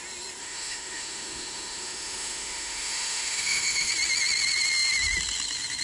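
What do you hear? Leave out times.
Handheld rotary tool spinning a small burr against a piece of walrus ivory.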